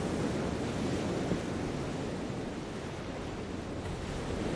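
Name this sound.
sea waves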